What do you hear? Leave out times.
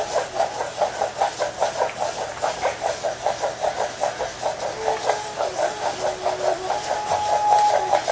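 Pencil scratching on drawing paper.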